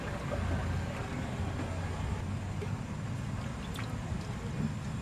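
Cooking oil poured in a steady stream from a large tin into a cast-iron frying cauldron already partly full of oil, splashing into the oil, with street traffic noise behind.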